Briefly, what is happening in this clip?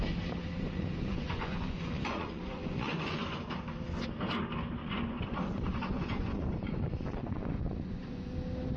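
Diesel engines of heavy construction machinery running steadily, with irregular clanks and knocks of metal and rubble over the top.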